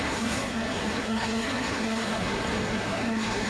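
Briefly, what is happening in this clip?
Freight cars of an intermodal train rolling past: a steady, loud rumble and clatter of steel wheels on rail, with thin squealing tones from the wheels.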